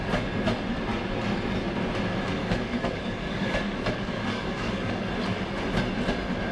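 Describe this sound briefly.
Passenger coaches of a departing train rolling past, their wheels clattering and knocking over rail joints and points.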